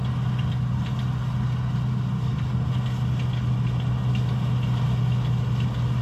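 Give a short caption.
Combine harvester running as it cuts soybeans: a steady engine drone with a strong low hum, growing slightly louder as the machine comes closer.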